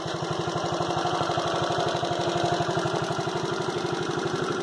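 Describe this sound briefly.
1967 Honda Z50M mini bike's small single-cylinder four-stroke engine idling steadily on its stand, a fast even putter.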